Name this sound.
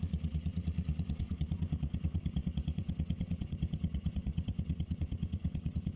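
motorcycle exhaust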